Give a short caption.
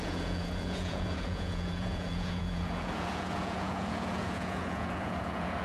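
Diesel locomotive rolling past with a steady low engine drone and its wheels clicking over the rail joints.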